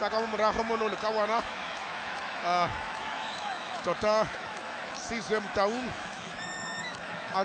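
A TV commentator speaking in short phrases over a steady murmur of a stadium crowd.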